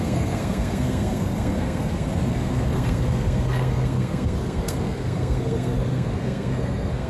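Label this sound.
train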